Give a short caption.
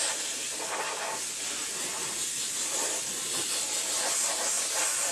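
Compressed-air spray gun spraying adhesive in a steady hiss, with small changes as the trigger is worked.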